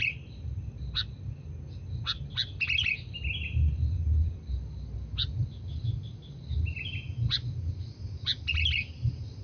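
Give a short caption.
Sooty-headed bulbuls (kutilang) calling.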